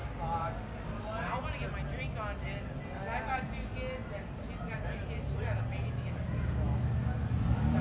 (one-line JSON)
{"title": "neoscenes: gals smoking outside Sundances", "date": "2011-07-01 22:27:00", "latitude": "34.54", "longitude": "-112.47", "altitude": "1628", "timezone": "America/Phoenix"}